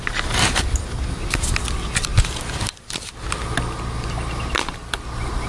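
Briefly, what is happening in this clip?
Handling noise from a handheld camera while a phone and its charging cable are worked: scattered small clicks and rustles over a steady low rumble.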